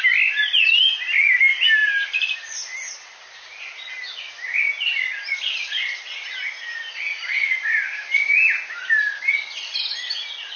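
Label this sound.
birds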